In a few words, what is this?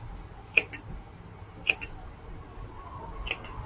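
scissors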